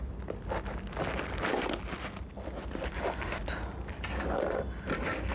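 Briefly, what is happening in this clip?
Packing material rustling and crinkling as a parcel is unwrapped by hand, in irregular bursts.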